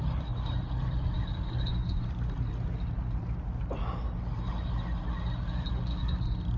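Spinning fishing reel being cranked to wind in line, a faint high whir with small ticks from its gearing, over a steady low rumble.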